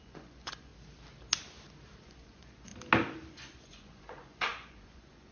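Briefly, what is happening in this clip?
Irregular sharp clicks and knocks as lipstick cases and the glass dish of slime are handled, about eight in all.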